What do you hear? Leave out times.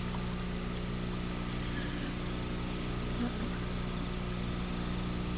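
Steady low machine hum of several unchanging tones, with a few faint small sounds over it.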